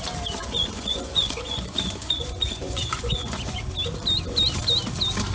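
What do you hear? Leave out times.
A brood of newly hatched Pekin and black ducklings peeping.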